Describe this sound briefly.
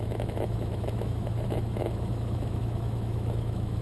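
Cessna 175's piston engine and propeller running at low taxi power, heard from inside the cabin as a steady drone.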